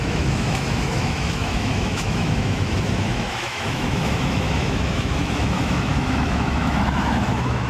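Traffic on a multi-lane highway passing close by, vehicle engines running in a steady loud stream, with a brief lull about three and a half seconds in.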